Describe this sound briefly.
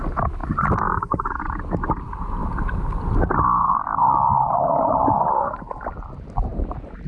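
Water splashing and sloshing around an action camera as it dips in and out of the water, with muffled underwater gurgling while it is submerged.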